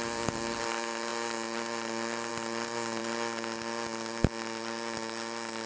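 Pulse MIG welding arc from an HTP Pro Pulse 200 running 030 ER70S6 steel wire in pulse-steel mode at a short arc length: a steady buzzing hum with a few sharp pops scattered through it.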